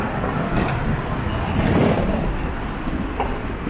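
City street traffic noise, a steady mix of passing vehicles, with a brief thump about halfway through that is the loudest moment.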